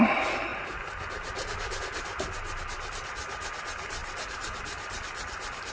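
Emery cloth being rubbed by hand with a part pressed down against it on the flat of a vise: faint, regular back-and-forth abrasive strokes. A brief louder sound comes right at the start.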